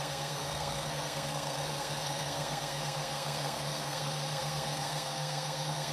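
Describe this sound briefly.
Latrax Alias quadcopter's motors and propellers whining steadily in flight, recorded up close by the action camera mounted on the drone.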